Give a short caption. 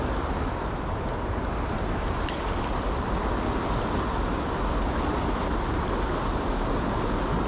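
Fast, high river water rushing steadily over riffles, an even wash of water noise with a low rumble underneath.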